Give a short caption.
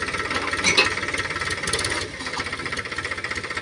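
Powertrac 439 Plus tractor's diesel engine running steadily as the tractor drives slowly forward, tipping soil out of its raised trailer.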